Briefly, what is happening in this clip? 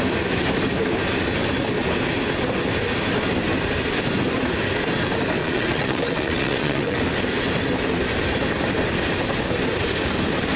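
Freight train of covered hopper cars rolling past close by, its wheels on the rails making a steady, unbroken noise.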